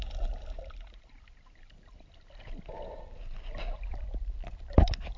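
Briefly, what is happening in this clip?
Water moving around a camera held underwater while snorkelling.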